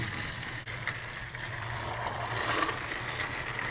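Battery-powered Trackmaster toy train motors whirring steadily as the engines run along plastic track.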